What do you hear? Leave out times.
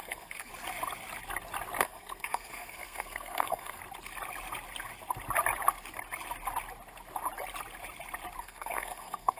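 Lake water lapping and splashing against a kayak's hull as it moves through light chop, with irregular small slaps.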